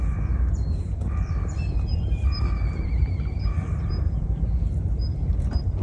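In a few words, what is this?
animal call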